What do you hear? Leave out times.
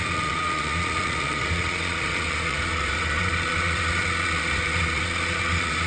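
Vintage snowmobile engine running at a steady cruising speed, its pitch drifting slightly up and down, heard from the rider's seat with wind rushing over the microphone.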